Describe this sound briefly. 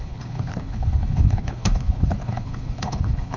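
Typing on a computer keyboard: uneven bursts of key clicks.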